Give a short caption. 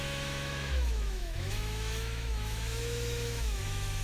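Mustang compact wheel loader working under load: its engine drones steadily, the pitch sagging and recovering again and again as the bucket pushes into and lifts the grass pile.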